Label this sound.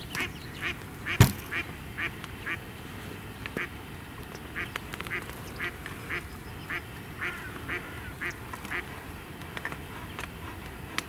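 duck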